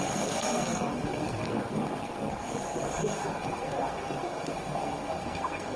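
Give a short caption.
Scuba breathing through a regulator heard underwater.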